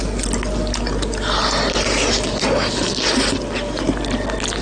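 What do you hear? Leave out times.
Close-up eating sounds of koshari: wet chewing of the rice, pasta and lentils, with irregular crunches and mouth clicks all through.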